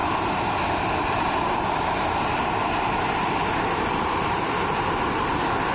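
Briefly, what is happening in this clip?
Lucky Peak Dam's outlet conduits discharging a high-pressure flood-control release: two jets of water blasting out and crashing into the river spray in a loud, steady rushing roar that does not let up. It is the yearly release that lowers the reservoir to take in snowmelt.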